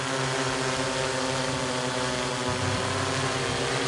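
Yuneec Typhoon Q500 4K quadcopter flying close by: the steady buzzing hum of its four motors and propellers, a stack of tones that wavers slightly in pitch as the aircraft manoeuvres.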